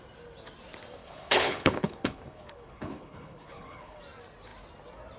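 A sudden loud burst of noise about a second in, followed by a few sharp knocks and a second, shorter burst about two and a half seconds in, over faint chirping in the background.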